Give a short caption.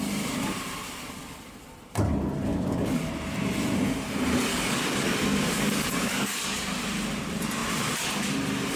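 A nut roasting machine running, its motor turning the stainless drum, with the roasted nuts sliding and rattling through it as discharge begins.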